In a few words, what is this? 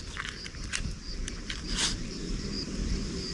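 insect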